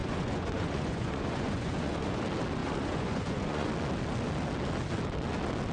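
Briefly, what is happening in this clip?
Steady rush of wind over the microphone mixed with the drone of a radio-controlled plane's electric motor and propeller at high speed, recorded onboard, with a faint steady tone under the noise.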